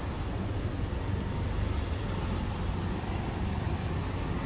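Steady low rumble of city street traffic, with cars running and passing.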